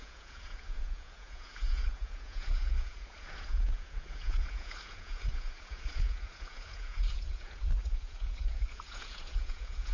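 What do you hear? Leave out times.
Legs wading through shallow river water, sloshing and splashing with each stride in an uneven walking rhythm.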